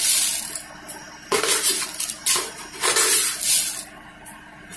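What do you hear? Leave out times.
Steel spoon clinking against steel kitchen containers while sugar is scooped, with about eight irregular light clinks, each with a short ring.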